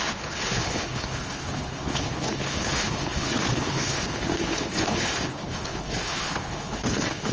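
Umbrella-type pop-up hunting blind being unfolded: its camouflage fabric rustles and swishes, with a sharp snap about three and a half seconds in and several more near the end as the frame springs open.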